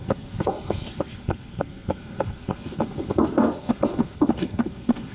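A rapid series of light clicks or taps, fairly even at about four a second.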